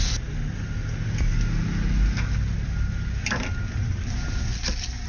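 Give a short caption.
Egg and thin beef patties sizzling on a flat-top griddle, a steady hiss cut abruptly in several places, over a low rumble.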